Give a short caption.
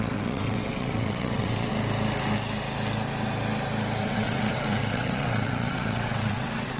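Riding lawn mower engine running at a low, steady speed.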